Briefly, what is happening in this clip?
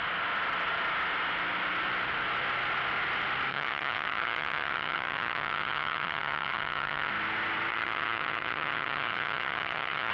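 Loud, steady wind and road noise rushing over a low, front-mounted camera on a moving Toyota GT86, with the car's 2.0-litre flat-four engine running faintly underneath at cruising revs.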